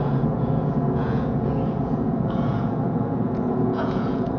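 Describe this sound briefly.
A steady low drone under a woman's pained gasping and whimpering as she reaches into her bleeding mouth.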